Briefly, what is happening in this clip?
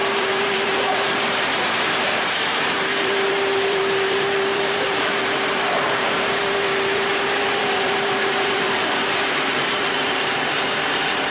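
EPS foam granulating line running: extruder, strand cooling trough and pelletizer cutter make a loud, steady machine noise, with a constant hum-like tone that drops out now and then.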